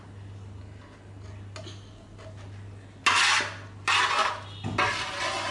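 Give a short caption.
Long steel spoon scraping and clinking against an aluminium pot as thick tomato sauce is spooned into a glass jar, in irregular bursts with short clicks between them.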